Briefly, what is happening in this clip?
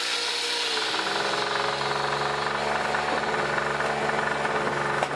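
Harbor Freight 800-watt generator's 63cc two-stroke engine running steadily.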